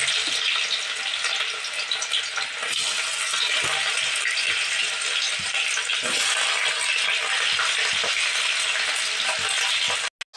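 Sliced onions sizzling loudly in hot oil in an aluminium kadai, with occasional scrapes and taps of a steel spatula against the pan. The sound cuts out for a moment near the end.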